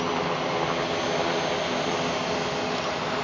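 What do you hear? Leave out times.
Boeing 787-9 Dreamliner's twin turbofan engines running at low taxi thrust as the airliner taxis and turns onto the runway. A steady jet rumble with a hum of several steady tones and a faint high whine on top.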